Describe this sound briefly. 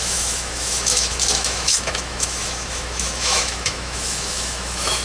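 Plastic drafting triangle slid and repositioned across drafting paper.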